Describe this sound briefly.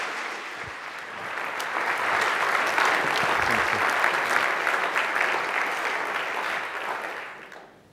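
Lecture audience applauding.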